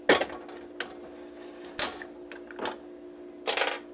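A few sharp clicks and knocks from kitchen items being handled on a counter, spaced irregularly, with a slightly longer rustling burst near the end, over a steady low hum.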